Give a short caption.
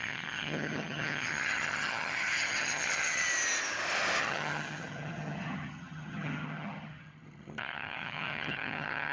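Belgian Air Force F-16 fighter jet engine running as the jet flies its landing approach, a loud continuous jet roar with a high whine whose pitch sweeps slowly as the aircraft moves past.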